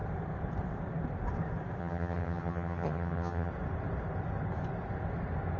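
Steady road and engine noise heard from inside the cabin of a slowly moving car, with one short click about two and a half seconds in.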